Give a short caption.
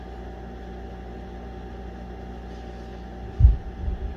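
Steady low hum.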